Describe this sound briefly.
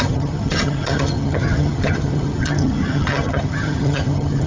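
Hand wrench clicking as a bolt on the underside of a steel switch panel is tightened.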